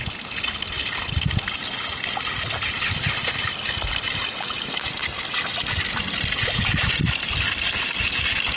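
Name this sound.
running water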